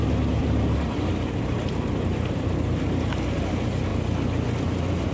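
A boat's engine running steadily under the rush of water and wind. About half a second in, the deep hum of the engine eases and its note shifts lower in level while it keeps running.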